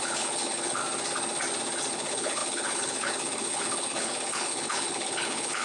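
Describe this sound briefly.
Cine film projector running.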